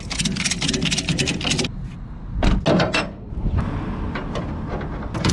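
Ratchet strap being tightened over a car's wheel on a trailer: runs of quick metal clicks from the ratchet handle, with a few louder knocks in between, and another fast run of clicks near the end.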